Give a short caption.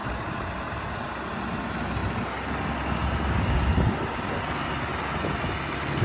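Heavy truck's diesel engine running under load as it tows a houseboat on a trailer up a boat ramp.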